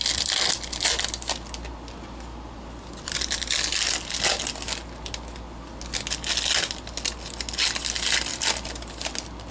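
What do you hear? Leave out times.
Foil-wrapped Panini Mosaic trading-card packs being torn open one after another, with wrapper crinkling.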